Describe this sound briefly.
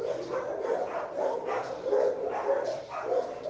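Many shelter dogs in kennel runs barking and yipping at once, the barks overlapping without a break.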